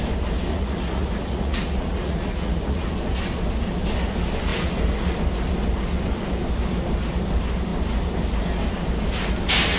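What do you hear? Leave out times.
TSS Earnslaw's triple-expansion steam engines running, a loud, steady rumble of reciprocating machinery with an even, rattling beat.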